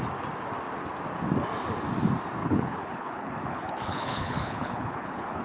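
Wind blowing across the camera microphone: a steady rushing with a few brief louder gusts.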